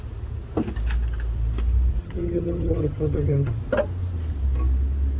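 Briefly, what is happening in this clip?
Scattered sharp metal clicks and taps of hand tools and bolts being handled during engine-bay work, over a steady low rumble.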